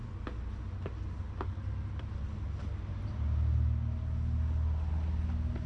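Street traffic: a vehicle's low engine rumble that grows louder a little past halfway as it comes closer, with a few light ticks about twice a second in the first couple of seconds.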